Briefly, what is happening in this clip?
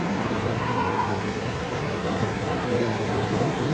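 Steady rumble of a running motor vehicle, engine and road noise, with a faint hum whose pitch drifts slightly.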